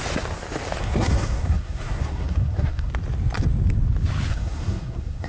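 Footsteps and scuffs on rocky, gravelly ground, with scattered light clicks, as a person walks and kneels.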